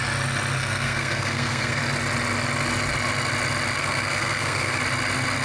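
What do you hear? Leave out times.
Emco Unimat SL hobby lathe running: its small electric motor and belt-driven spindle give a steady hum, with a faint tone that slowly rises in pitch.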